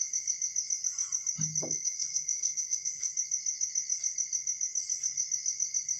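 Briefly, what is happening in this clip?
Cricket chirping.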